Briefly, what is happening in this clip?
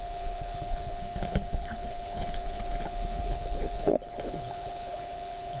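Underwater recording from a camera in a waterproof housing.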